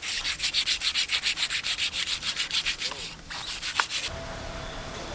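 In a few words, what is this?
fish scaling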